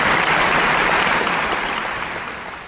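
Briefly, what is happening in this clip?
Audience applauding.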